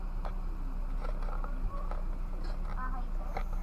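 Car engine idling, a steady low hum heard from inside the cabin, with faint brief voices and a few light clicks.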